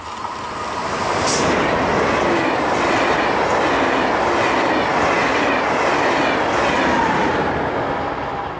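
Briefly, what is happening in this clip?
ÖBB Railjet passenger train passing at speed. Its approach is heard as a rising rail whine.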